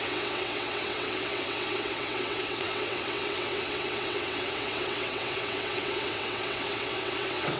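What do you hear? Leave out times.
DC TIG welding arc from a scratch-start Forney Easy Weld 100 ST, set to 60 amps and run without filler rod.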